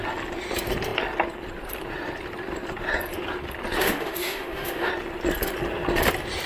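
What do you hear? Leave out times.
Voltbike Enduro electric mountain bike's motor whining at a steady pitch while ridden over a bumpy dirt trail, with frequent rattles and clicks from the bike jolting over the bumps.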